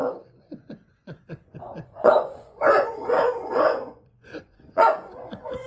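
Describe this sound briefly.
Bulldog barking in bursts of quick barks, with short pauses between the bursts.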